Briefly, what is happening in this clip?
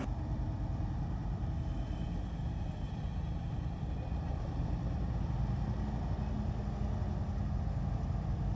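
Heavy diesel engines of earthmoving machinery, bulldozer and dump truck, running steadily.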